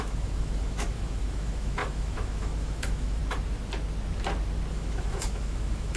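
MADAS 9E mechanical calculator's mechanism clicking about twice a second, a little unevenly, as it runs through a division cycle.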